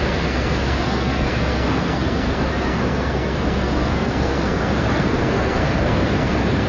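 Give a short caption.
Steady wash of ocean surf, with wind rumbling on the microphone.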